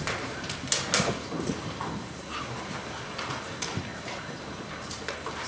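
Room noise with scattered clicks, knocks and rustling; the sharpest, a pair of clicks, comes about half a second in.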